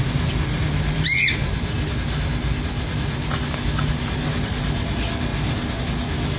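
One short bird chirp about a second in, rising and falling in pitch, over a steady low hum.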